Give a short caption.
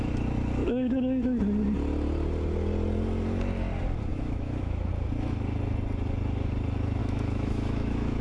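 Mondial RX3i Evo's 250 cc single-cylinder engine running as the bike rides a rough dirt track, over a steady rush of wind and road noise.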